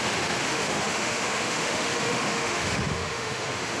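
Water spilling down the tiers of a stepped stone fountain into its pool: a steady rush of falling and splashing water.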